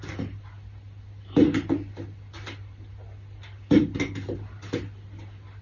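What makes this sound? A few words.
water bottle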